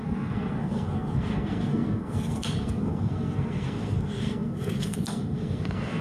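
Scissors snipping through thick angora rabbit wool: soft cutting and rustling of the fleece, with two sharper snips, a little before the middle and again about two-thirds through, over a low steady room hum.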